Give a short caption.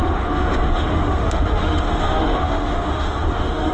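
Riding noise from an e-mountain bike on a downhill trail: wind rumbling on the microphone, tyres rolling over the ground and the bike rattling, with many small clicks and knocks throughout.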